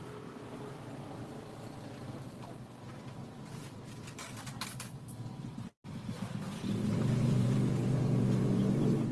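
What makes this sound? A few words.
motorbike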